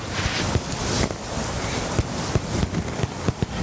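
Cloth rubbing against a body-worn microphone as a towel wipes the face, a loud rough scraping noise broken by irregular knocks and bumps.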